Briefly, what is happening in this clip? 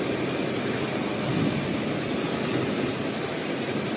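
Richpeace computerized heating-wire sewing machine running: a steady mechanical hum and rush with no clear stitch beat.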